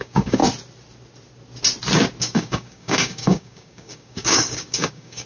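A Bengal kitten's claws scrabbling and scratching on the carpet of a cat tower as it climbs, in irregular bursts.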